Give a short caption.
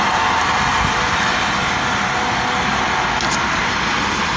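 Steady, even hiss of a car's interior that fades slightly.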